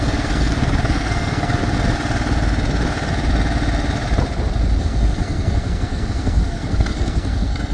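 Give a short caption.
Kawasaki KLR650's single-cylinder four-stroke engine running steadily at low speed, heard from the rider's seat as the motorcycle filters slowly between lines of stopped cars.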